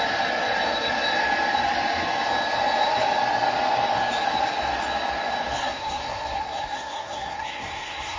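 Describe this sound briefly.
Model passenger train running along the track: a steady whine of motors and gears with wheel noise.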